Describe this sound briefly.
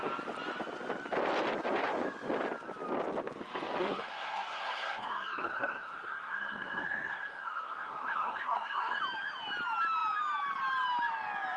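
Running footsteps and camera handling.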